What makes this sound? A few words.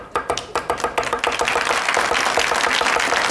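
cleaver chopping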